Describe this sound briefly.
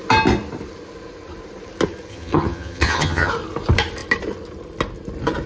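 A spoon stirring boiled chickpeas into a pan of fried masala gravy, scraping the pan, with a light sizzle.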